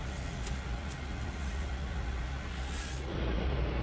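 Steady low engine and road hum heard from inside a Honda Fit's cabin. The background hiss changes about three seconds in.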